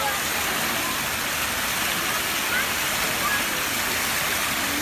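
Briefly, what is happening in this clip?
Steady rush of water from a fountain jet splashing onto rock and into a pool, with scattered voices of people around.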